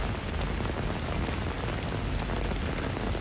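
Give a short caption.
Heavy rain falling steadily, splashing on car bodies and pavement, with a low rumble underneath at times.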